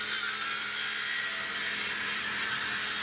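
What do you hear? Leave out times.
Corded electric power saw cutting into wooden wall boards.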